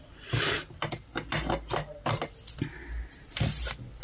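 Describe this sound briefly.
Paper and cardstock being handled: light rustles and small taps as a square of patterned paper is glued and pressed onto a black cardstock square.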